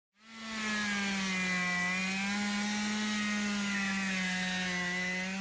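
Small two-stroke scooter engine revved hard and held at high revs in a burnout, a steady high-pitched note with a slight waver. It fades in about half a second in and cuts off suddenly just before the end.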